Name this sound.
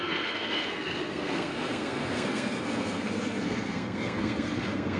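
jet airliner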